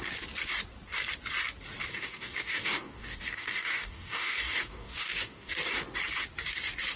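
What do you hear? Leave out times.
Crepe-paper fringe rustling as fingers fan it out, a quick run of short, faint rustles.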